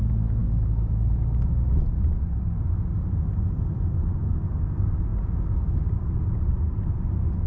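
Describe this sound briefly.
Car driving, heard from inside the cabin: a steady low rumble of engine and road noise.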